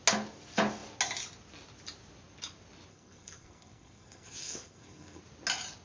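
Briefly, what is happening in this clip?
Close-up eating sounds of vegetable biryani eaten by hand.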